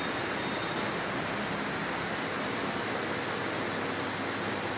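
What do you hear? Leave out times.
A steady, even hiss with no distinct events, unchanging throughout.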